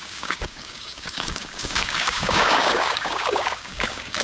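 Shallow water splashing and sloshing as a large ide thrashes in a lift net and a hand grabs at it, loudest about two seconds in.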